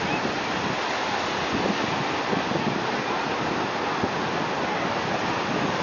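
Steady wash of small waves breaking on a sandy beach, with wind buffeting the microphone.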